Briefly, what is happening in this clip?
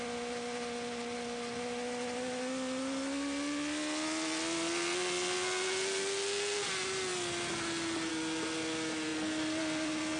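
Suzuki GSX-R1000 K5 superbike's inline-four engine at race speed, heard from on board. Its note climbs steadily under hard acceleration, drops quickly at gear changes and falls away more slowly when the bike slows for corners, several times over.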